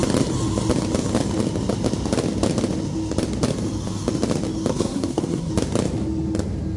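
Fireworks going off: a dense, irregular run of crackling pops from fountains and aerial bursts.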